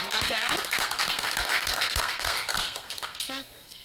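Audience applause: a few people clapping, the claps sharp and distinct, with voices underneath. It dies away about three and a half seconds in.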